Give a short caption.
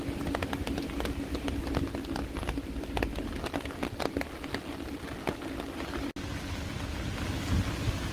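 Heavy rain falling on a city street, with many sharp raindrop ticks close by over a steady wash of rain and a low traffic hum.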